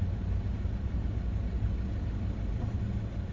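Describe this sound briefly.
Car and pickup-truck engines running at low speed close by, over a steady low rumble.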